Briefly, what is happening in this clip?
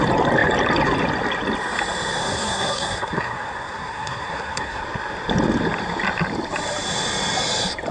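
A scuba diver breathing through a regulator underwater: a hiss on each inhale.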